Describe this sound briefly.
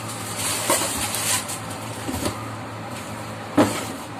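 Plastic packaging bags crinkling and rustling as a new blender jar and parts are unwrapped, with irregular knocks and clinks of plastic parts against the cardboard box.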